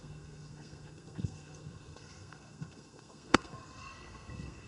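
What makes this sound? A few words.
catcher's mitt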